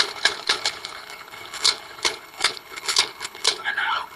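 Paintball markers firing: three quick shots, then single shots about every half second, and a rapid burst near the end, with a brief shout partway through.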